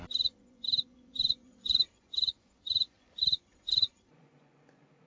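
A cricket chirping: eight evenly spaced chirps, about two a second, that stop about three and a half seconds in. This is the stock comedy cricket effect for an awkward silence.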